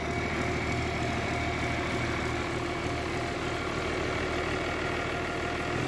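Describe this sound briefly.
Yanmar 6CXL-DTGK six-cylinder diesel engine idling.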